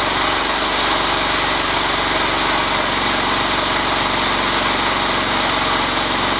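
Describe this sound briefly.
Engine of a chainsaw mill running steadily at one constant speed, with no change in pitch or level.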